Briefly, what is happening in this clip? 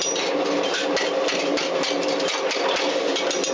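Workshop machinery running steadily, an electric motor's hum, with many light metallic clicks and taps from metal being worked.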